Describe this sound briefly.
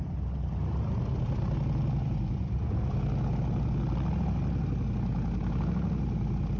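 Rock-crawler buggy engine running under load, its revs rising and falling as it crawls over boulders.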